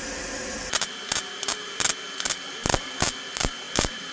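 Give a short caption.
MIG welder arc crackling in short trigger pulses while stitch-welding a stainless steel turbo downpipe.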